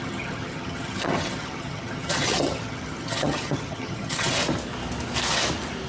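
Chef's knife chopping a head of lettuce on a plastic cutting board: a handful of sharp knocks of the blade striking the board, the loudest about a second in, with rustling of the cut leaves between strokes.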